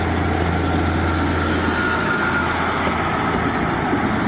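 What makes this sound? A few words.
diesel multiple unit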